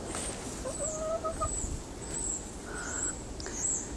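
Small birds chirping in a run of short, high chirps, with a chicken's lower drawn-out call about a second in.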